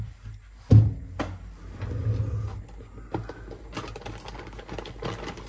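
Nylon cable ties being pulled tight around a bundle of wires: quick runs of ratcheting clicks, strongest in the last couple of seconds, with one sharp snap about half a second in.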